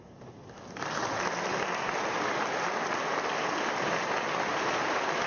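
Audience applause that breaks out suddenly about a second in after a quiet moment and goes on steadily, greeting the end of a choral piece.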